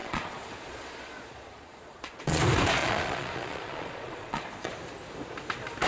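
Aerial firework shells bursting: a loud bang about two and a half seconds in, followed by a quick spatter of smaller pops as it fades, scattered single pops, and two more bangs close together near the end.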